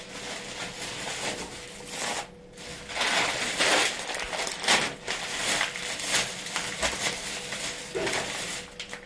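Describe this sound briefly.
Thin plastic carrier bags and plastic food packets rustling and crinkling irregularly as groceries are lifted out and set on a counter.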